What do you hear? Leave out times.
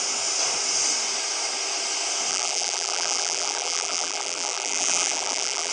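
CNC oxy-fuel cutting torch cutting through steel plate: the cutting-oxygen jet makes a loud, steady hiss.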